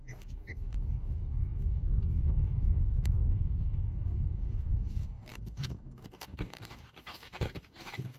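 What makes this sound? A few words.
water hose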